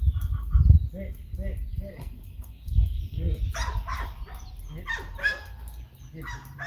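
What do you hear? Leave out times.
Dogs barking at a distance in short repeated calls, over a low gusty rumble of wind on the microphone.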